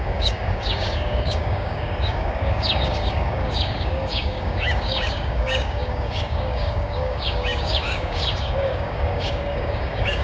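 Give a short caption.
Dawn chorus of small birds.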